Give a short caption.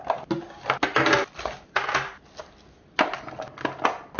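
Plastic food packaging crinkling and frozen breaded food pieces knocking against clear plastic storage containers as they are packed in, in irregular bursts with scattered clicks and thunks.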